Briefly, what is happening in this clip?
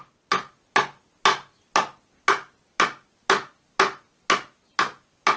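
A hammer driving a nail into a timber joint of a wooden frame.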